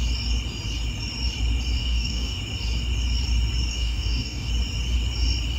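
Chorus of night insects, such as crickets, trilling steadily, with a second, higher pulsing chirp on top and a low steady rumble underneath.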